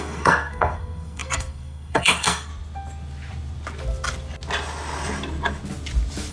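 A metal spoon stirs poppy seeds in water in a stainless-steel saucepan, scraping and clinking against the pan, with two sharp clinks about two seconds in as the loudest sounds. Later come a soft rustle and a few lighter knocks of metal kitchenware.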